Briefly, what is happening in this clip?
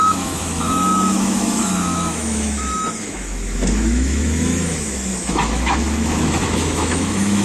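Caterpillar 950 wheel loader's diesel engine running and revving up and down as the loader works.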